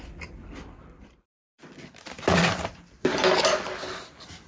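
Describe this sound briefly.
Close-miked chewing and biting, with scattered small clicks.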